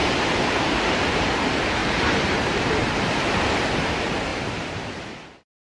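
Large ocean waves breaking: a steady rushing wash of surf that fades and cuts off to silence about five seconds in.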